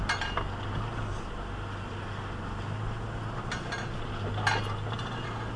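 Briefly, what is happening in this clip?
Toyota 4x4 SUV crawling slowly over a rocky trail: a steady low engine drone with scattered clinks and rattles as the vehicle bumps over rocks.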